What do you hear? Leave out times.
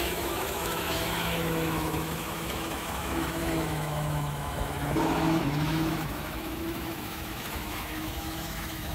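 Vintage Bowser HO-scale PCC streetcar running laps on model railroad track: a steady low electric-motor hum with the rolling rattle of its wheels on the rails, running smoothly on its rebuilt drive.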